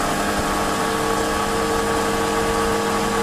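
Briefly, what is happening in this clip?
1993 Suzuki RGV250 VJ22's jetted two-stroke V-twin, fitted with TYGA parts and VHM heads, running under way at steady revs.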